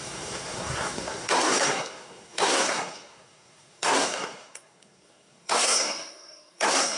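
Five 9 mm shots from a Glock 19 Gen4 MOS pistol, fired one at a time about a second to a second and a half apart. Each is a sharp crack that dies away within about half a second.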